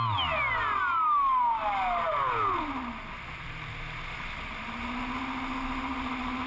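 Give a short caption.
Electric motor and propeller of a Bixler RC plane whining, heard from on board.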